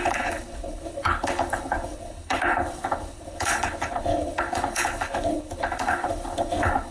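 Light clicking and ticking from fingers and tying tools handling material at a fly-tying vise, in small clusters of quick clicks about a second apart, as twisted peacock herl is wound onto the hook.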